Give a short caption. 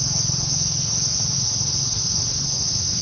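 Steady high-pitched drone of an insect chorus.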